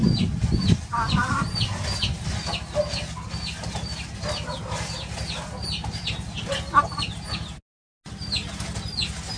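Hen clucking now and then, over a steady run of short, high, downward chirps, about three a second. A low rumble is loudest in the first second. The sound cuts out completely for a moment near the end.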